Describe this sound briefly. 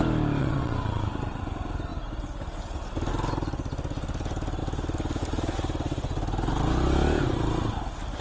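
AJS JSM 125 dirt bike's 125cc single-cylinder engine running under way on a dirt trail, its revs rising and falling several times as the throttle opens and closes.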